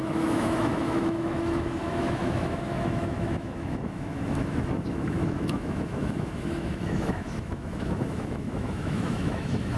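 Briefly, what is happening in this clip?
Polish EP07 electric locomotive and its passenger coaches rolling slowly past along the platform. A steady rumble carries a steady hum that is loudest as the locomotive goes by, with scattered clicks of wheels over the rails.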